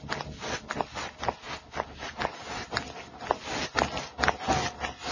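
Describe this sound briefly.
A white cat's tongue licking a human fingertip close to the microphone.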